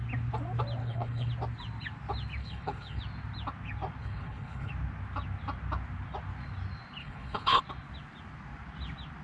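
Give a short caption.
A flock of Silkie chickens clucking and cheeping continuously in quick short calls.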